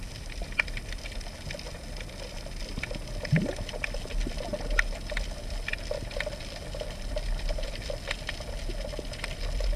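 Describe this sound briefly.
Underwater ambience on a night freedive: a steady low rumble of water with a faint steady hum and scattered faint clicks.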